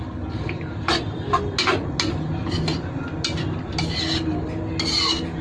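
Metal spoon stirring vegetables in a metal pan: irregular clinks and scrapes of spoon against pan, with a couple of longer scrapes near the end.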